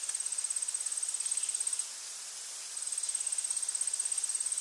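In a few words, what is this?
insect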